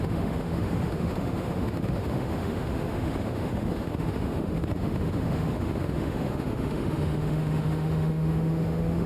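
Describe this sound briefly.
Onboard sound of a 1968 Ginetta G16 sports racer at speed: the engine running hard under a heavy rush of wind and road noise.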